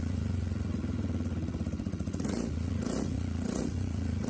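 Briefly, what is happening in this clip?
Yamaha XMAX 250 scooter's single-cylinder engine running loud through a Burnout full-system aftermarket exhaust with a GP Long silencer.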